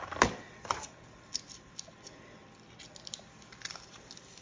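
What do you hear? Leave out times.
Baking parchment crinkling and rustling in irregular crackles as it is peeled off a baked chocolate sponge sheet.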